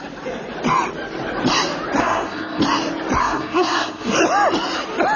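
Men coughing and clearing their throats over and over: short, sharp coughs about every half second, then drawn-out rising-and-falling 'ahem' noises in the last second or so.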